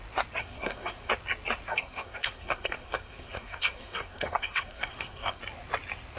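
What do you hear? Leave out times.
Close-up chewing of crisp leafy greens, heard as many small irregular crunches and mouth clicks.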